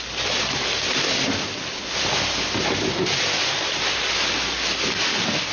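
Plastic garbage bags rustling and crinkling in uneven bursts as gloved hands dig through them and pull them about.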